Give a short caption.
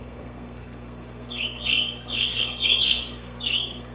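Budgerigar chirps: one short call.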